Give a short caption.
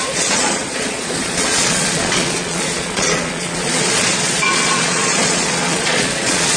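Automatic bagging machine running: repeated puffs of air hiss and clacks from its bag-handling mechanism over a steady machine hum.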